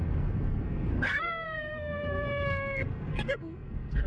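Steady road rumble inside a moving car; about a second in, a long high-pitched mewing cry rises sharply, then sinks slowly and stops after nearly two seconds.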